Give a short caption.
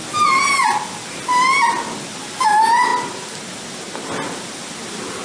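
Red fox kit whimpering in about six short, high squeaky calls, several falling in pitch, as it mouths a hand in play.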